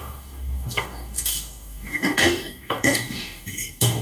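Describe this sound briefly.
Knives and forks clinking and scraping against dinner plates as people eat, in a string of separate sharp clinks.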